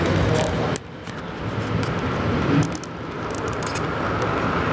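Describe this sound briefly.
HO-scale model freight train of double-stack container cars rolling past close by on curved track, its metal wheels clicking and rattling over the rails.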